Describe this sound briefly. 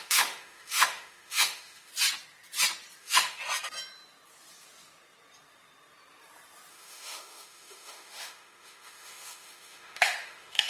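Chef's knife slicing vegetables on a cutting board.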